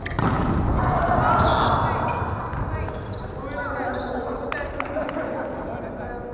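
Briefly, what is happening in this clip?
A volleyball being struck during a rally in a large, echoing gymnasium.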